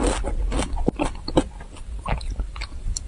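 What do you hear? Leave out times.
Close-miked chewing and biting of a crisp chocolate-coated snack.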